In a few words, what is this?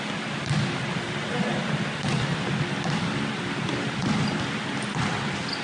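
basketball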